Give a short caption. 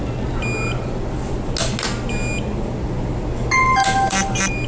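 Handheld non-contact infrared thermometer taking repeated readings: a sharp plastic click from the trigger.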